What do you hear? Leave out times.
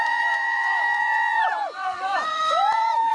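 A crowd of spectators cheering and shouting encouragement to a swimmer. Many high voices overlap.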